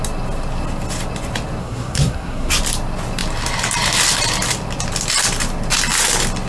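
Gloved hands opening a cardboard trading-card box and handling the plastic-cased cards inside. A sharp knock comes about two seconds in, followed by several short rustling bursts.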